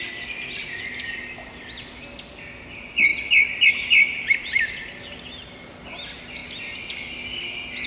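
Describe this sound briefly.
Birds chirping and singing in a busy chorus.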